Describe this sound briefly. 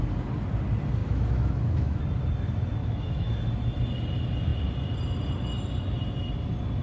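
Steady outdoor urban din with a dense low rumble.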